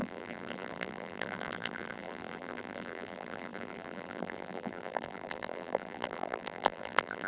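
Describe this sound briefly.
Water trickling from a squeezed soft plastic pouch through an inline squeeze filter into a plastic bottle, with frequent sharp crinkles and crackles from the pouch as it is wrung.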